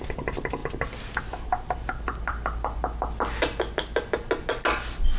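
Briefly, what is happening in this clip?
Gum chewing close to the microphone.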